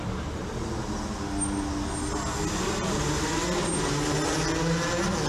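Street traffic: a motor vehicle's engine running close by over a steady traffic rumble, growing louder through the middle and peaking near the end.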